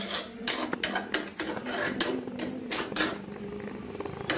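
Steel spatula clinking and scraping against a clay cooking pot while stirring cooked prawns and coconut pieces: irregular strokes, about three a second, pausing briefly a little after three seconds in, then one more stroke near the end.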